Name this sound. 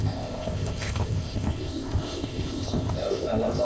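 child voice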